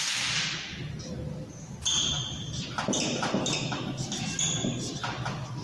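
Marker pen scratching and squeaking across a whiteboard in a series of short writing strokes, with a brief swish at the start and sharper squeaks from about one and a half seconds in.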